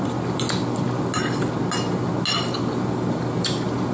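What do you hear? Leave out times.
Metal fork clinking and tapping against a plate, with about a dozen short, sharp clinks spread unevenly.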